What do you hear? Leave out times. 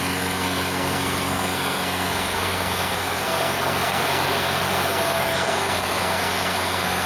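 Piston engine of a Laser 230 aerobatic monoplane heard from inside the cockpit, running with a steady drone under rushing wind noise.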